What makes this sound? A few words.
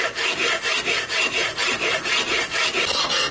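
file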